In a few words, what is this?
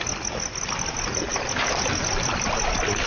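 lake water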